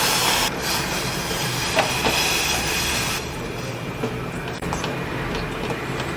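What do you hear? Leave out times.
Water poured from a steel tumbler into a stainless steel pot.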